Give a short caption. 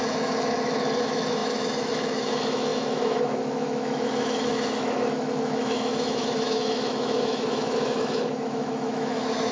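Wood lathe humming steadily as a turning tool cuts a square cherry blank round into a cylinder. The cutting hiss comes in long passes with short breaks between them.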